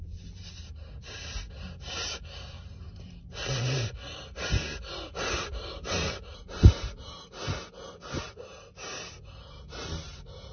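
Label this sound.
breathing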